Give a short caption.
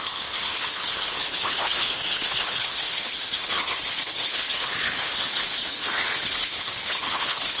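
Compressed-air blow gun hissing steadily as it blows freshly solvent-cleaned small-engine parts dry.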